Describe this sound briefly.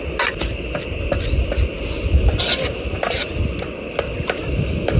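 Spatula stirring and scraping a tomato-and-spice masala in a cooking pan.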